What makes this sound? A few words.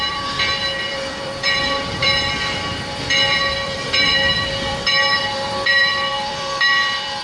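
locomotive bell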